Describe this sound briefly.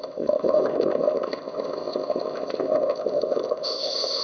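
Scuba diver breathing through a regulator underwater.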